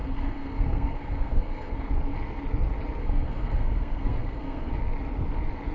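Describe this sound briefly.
Electric bike's assist motor whining steadily under load on an uphill climb, its pitch drifting slightly, over low wind rumble on the microphone. A few light clicks and rattles.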